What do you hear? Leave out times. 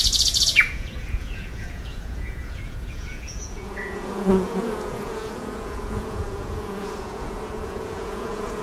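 Small birds singing in scattered bursts of chirps and quick trills.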